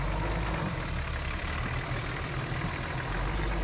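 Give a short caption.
An off-road 4x4's engine running steadily as it crawls over rough trail.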